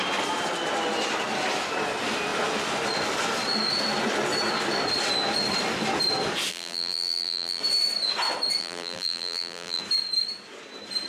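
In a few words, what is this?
freight train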